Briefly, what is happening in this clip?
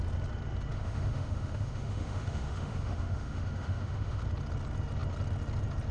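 ATV engine running steadily at riding speed as a low, even rumble, heard from on board the machine.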